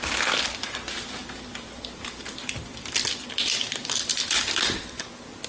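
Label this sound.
card pack wrapper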